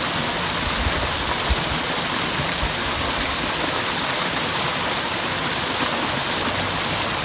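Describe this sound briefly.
Water from an artificial rock waterfall fountain splashing steadily down the rocks into a shallow pool.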